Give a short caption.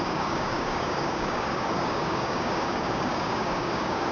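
Steady outdoor insect chorus, crickets trilling high over an even hiss.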